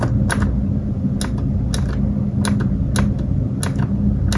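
A computer mouse button clicking about eight times at uneven intervals of roughly half a second to a second, over a steady low hum.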